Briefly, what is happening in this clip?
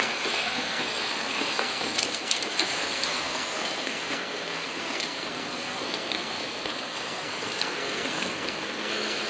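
Seibu 2000-series electric train running away along the track, its wheel and rail noise mixing with steady street traffic noise.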